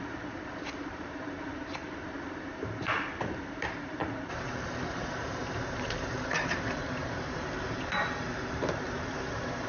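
Cooking utensils knocking and clinking against a metal pot of curry: a handful of sharp, ringing knocks, the loudest about two and a half, six and seven and a half seconds in, over a steady low hum.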